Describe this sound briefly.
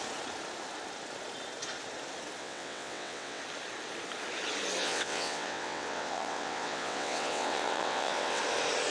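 City street traffic.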